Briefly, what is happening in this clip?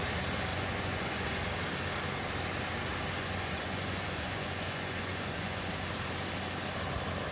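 Kubota DR472 four-row, 72-horsepower combine harvester running steadily, a constant engine drone under a broad mechanical whir.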